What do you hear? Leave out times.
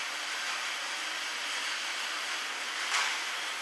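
ENCON N33V3-400 gas-fired thermal wastewater evaporator running: a steady rushing hiss from its burners and fan.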